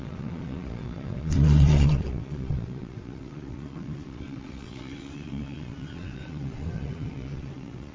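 Inside a moving car: the steady low rumble of engine and tyres on the road. A loud burst of noise about one and a half seconds in lasts about half a second.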